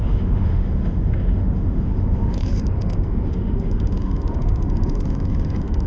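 Wind buffeting the microphone in a steady low rumble, with a surge near the end. From about two and a half seconds in there is a rapid, fine, high ticking.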